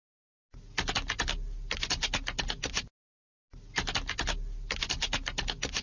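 Typing on a computer keyboard: two runs of rapid keystrokes, the first starting about a second in and the second after a short pause about halfway through.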